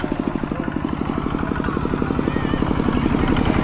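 A small vehicle engine running with a fast, even chugging beat, slowly getting louder.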